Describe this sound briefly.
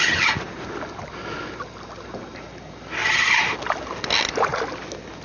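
Hooked tripletail thrashing at the water's surface beside the boat.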